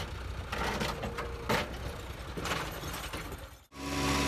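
Massey Ferguson tractor diesel engines running: a low engine rumble with a few sharp knocks and clanks, the loudest just under two seconds in, then after a sudden cut near the end a louder, steady tractor engine idling.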